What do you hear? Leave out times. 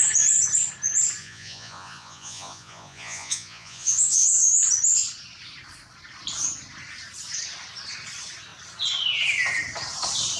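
Small birds chirping throughout, with short high calls in quick clusters and some falling calls.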